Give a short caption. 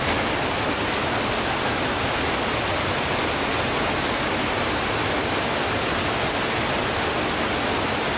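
Flowing water rushing steadily, like a stream or small waterfall, an even hiss with no breaks or distinct events.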